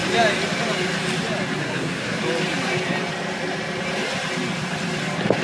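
Steady low hum of a vehicle running, under faint talk. Two sharp loud knocks near the end as the phone is handled and swung.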